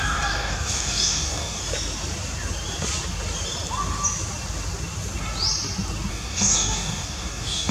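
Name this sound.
rooster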